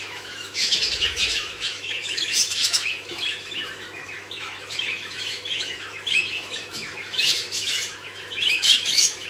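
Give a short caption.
Budgerigars chirping and chattering in short, high-pitched calls that come again and again.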